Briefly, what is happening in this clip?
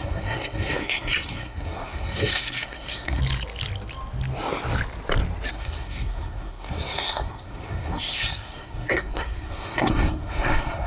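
Water pouring from a watering can onto potted flowers and soil, coming and going in uneven trickling, splashing stretches, with a few sharp knocks in between.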